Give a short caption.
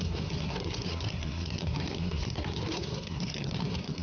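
Wind rushing over an action camera's microphone and mountain-bike tyres rolling fast over loose gravel and rock on a downhill dirt track, with a steady low rumble and frequent small rattles and knocks from the bike on the rough surface.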